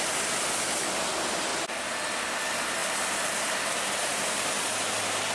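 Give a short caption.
Traffic on a rain-wet road: a steady hiss of truck and motorcycle tyres on wet asphalt, with engine noise from passing heavy trucks underneath.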